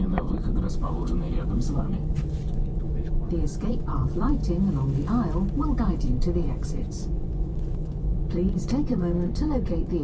Yerevan, Arménie - Into the plane
Take off of the Aeroflot plane from Yerevan Armenia, Zvartnots airport, to Moscow Russia, Sheremetyevo airport.
Yerevan, Armenia, 15 September